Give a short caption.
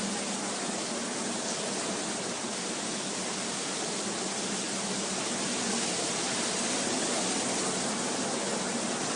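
Hurricane wind with driving rain.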